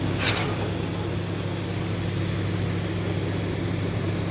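Concrete pump's diesel engine running steadily as concrete is pumped through the delivery hose, with a single sharp knock about half a second in.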